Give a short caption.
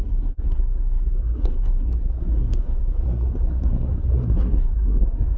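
A car driving at road speed, heard from inside the cabin: a steady low rumble of engine and tyre noise, broken a few times by brief dips.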